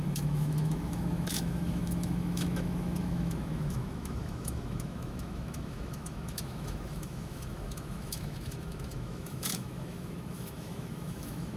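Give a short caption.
Jaguar XJS engine and road noise heard from inside the cabin while driving.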